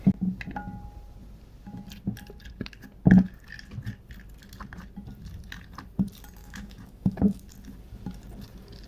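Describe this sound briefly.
Fingers poking and kneading clear slime in a glass dish.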